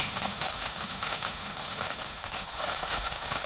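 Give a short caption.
Slices of Spam frying in hot oil in a pan.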